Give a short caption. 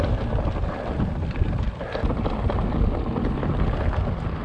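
Full-suspension mountain bike rolling over loose rock and dirt, with the tyres crunching and the bike rattling over stones and wind rumbling on the camera microphone.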